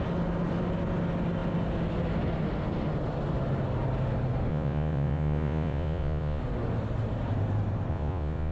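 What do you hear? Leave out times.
Engine of a homemade three-wheeled off-road motorcycle running while it is ridden.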